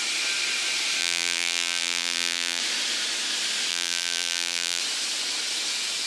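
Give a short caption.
Burning PVC faux-leather in a small fire, hissing steadily.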